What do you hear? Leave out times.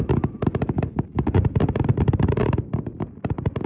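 Fireworks display: a rapid, continuous barrage of aerial shells launching and bursting, with crackling and overlapping bangs.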